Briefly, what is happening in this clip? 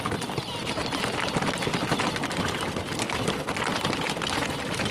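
Plastic wheels and body of a Peg Perego battery-powered toy Jeep clattering over a rutted, muddy dirt track: irregular clicks and knocks over a steady rough rumble.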